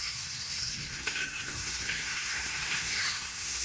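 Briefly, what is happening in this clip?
Diced chicken breast sizzling in hot oil in a wok, with a metal spatula scraping against the wok a few times as the pieces are turned.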